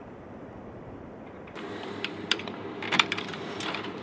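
A low steady rumble gives way, a little under halfway in, to a vending machine's hum. Several sharp metallic clicks follow as coins are fed into the machine's coin slot.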